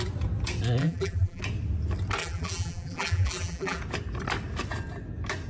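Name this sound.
motorcycle gearbox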